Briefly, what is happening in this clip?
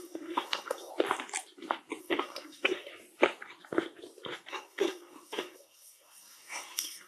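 Close-miked chewing of a chocolate-drizzled green macaron: a quick run of sharp, wet crackling mouth sounds.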